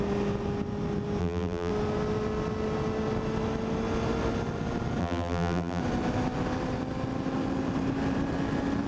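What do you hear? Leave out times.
2006 Kawasaki ZX-10R inline-four running at speed through a Two Brothers M-2 VALE exhaust with the catalytic converter deleted.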